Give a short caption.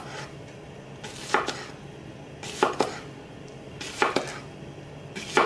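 Chinese cleaver slicing a cucumber into rounds on a wooden cutting board.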